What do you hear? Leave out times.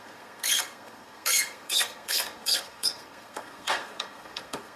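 Scattered sharp clicks and knocks of hard 3D-printed plastic parts and a hex key being handled and fitted together on a wooden bench.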